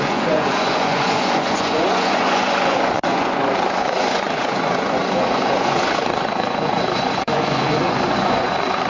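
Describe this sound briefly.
Westland Wasp HAS1 helicopter in display flight.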